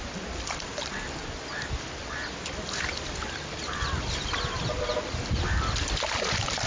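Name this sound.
cast net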